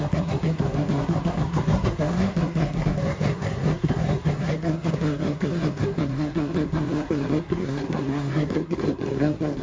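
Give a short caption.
Yamaha YZF-R7 (OW02) 749 cc inline-four sportbike engine running steadily on its stand with a sharp, crackling exhaust note.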